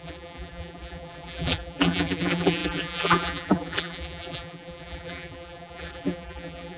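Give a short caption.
Tarot cards handled on a cloth-covered table: quiet taps and slides as cards are moved and laid down.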